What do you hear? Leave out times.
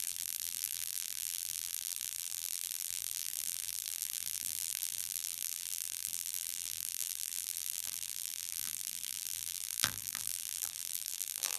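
Couscous and grilled vegetables sizzling in a hot frying pan while being stirred and turned over with a spatula.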